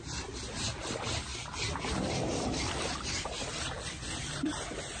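Coconut husk scrubbed over a wet Asian elephant's hide: a rasping rub in repeated strokes, with one brief louder blip near the end.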